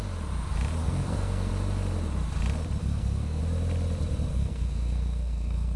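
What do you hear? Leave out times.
Mitsubishi Lancer Evolution X GSR's big-turbo four-cylinder engine, heard from inside the cabin, accelerating hard through two gears with a high turbo whistle that rises with the revs and falls at each shift.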